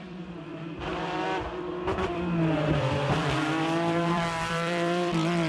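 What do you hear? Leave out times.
Lancia Stratos HF Group 4 rally car's Ferrari Dino V6 engine revving hard at full rally pace. The pitch climbs through each gear and drops at every shift.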